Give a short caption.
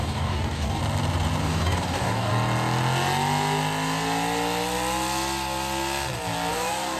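Modified V8 pulling-tractor engine at full throttle pulling a weight-transfer sled.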